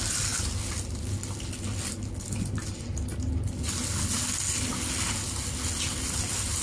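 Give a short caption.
Eating sounds close to the microphone: irregular chewing and crunching of fried chicken and rice eaten by hand, with crinkling from a plastic food glove and paper wrapping.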